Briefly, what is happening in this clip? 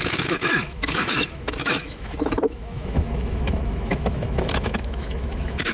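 Irregular metallic clinks, rattles and scrapes of hand tools and bolts being handled while working on the gearbox.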